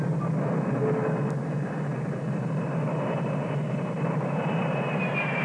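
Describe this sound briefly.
Jet engines of a Boeing 727 airliner running as it rolls along the runway after landing: a steady loud rush.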